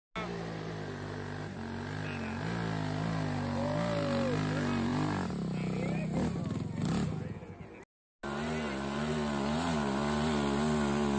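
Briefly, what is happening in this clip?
Trail motorcycle engines revving hard on a steep dirt hill climb, their pitch rising and falling.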